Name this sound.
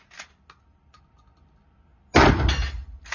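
shotgun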